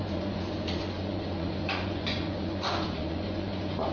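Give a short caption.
Steady low hum throughout.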